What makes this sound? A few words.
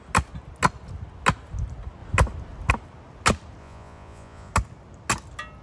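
hatchet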